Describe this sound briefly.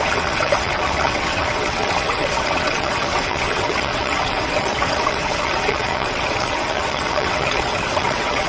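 Shallow forest stream flowing and trickling over rocks, a faint, steady rush of water.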